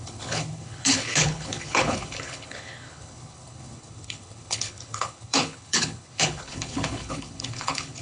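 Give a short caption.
Metal slotted spoon stirring cooked tripe in thick gravy inside a metal pressure cooker pot. It gives irregular clinks and scrapes against the pot in two clusters, over a low steady hum.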